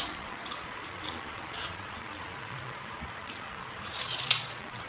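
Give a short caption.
Crunching on a crisp krupuk cracker.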